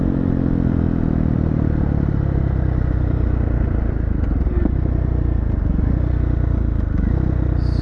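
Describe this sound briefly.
Husqvarna FE 501's single-cylinder four-stroke engine through an FMF full exhaust system, ridden along. The revs rise and fall again and again as it accelerates and changes gear.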